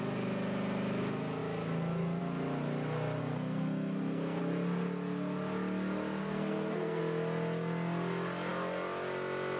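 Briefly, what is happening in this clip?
Chevy 350 small-block V8 crate engine with cast iron heads running on an engine dyno.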